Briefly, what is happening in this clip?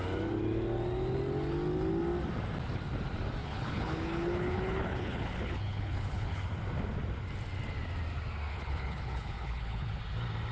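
Yamaha XSR900's inline three-cylinder engine accelerating hard out of bends several times. Its pitch climbs, drops back and climbs again in steps as it goes up through the gears, between stretches of steadier running, with wind rush underneath.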